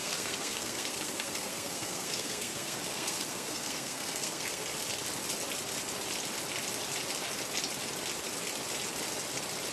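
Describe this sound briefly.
Steady rain falling on dense foliage and a covered roof, an even hiss of drops.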